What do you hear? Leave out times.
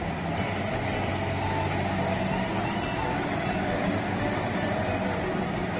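Kubota combine harvester running steadily while harvesting rice: a continuous engine hum with the rattle of its cutting and threshing machinery.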